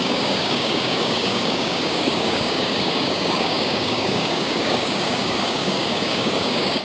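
Steady rush of water flowing through a concrete-lined canal past a bridge pier. It cuts off abruptly near the end, and a low rumble of wind on the microphone follows.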